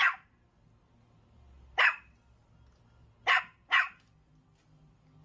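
Small puppy barking: five short, high-pitched barks in a pattern of two, then one, then two more.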